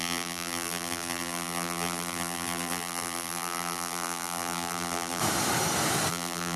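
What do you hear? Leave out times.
A Boeing 737-800's CFM56-7B turbofan engines running at taxi power close by.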